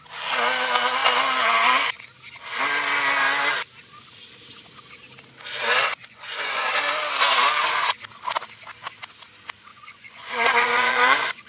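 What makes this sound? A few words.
snow thrower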